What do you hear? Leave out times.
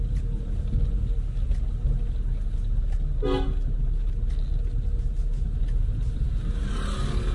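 Steady low rumble of a car's engine and tyres heard from inside the cabin while driving on a narrow road.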